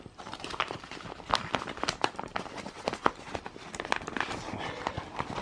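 Clear plastic bag crinkling as it is handled, in irregular sharp crackles.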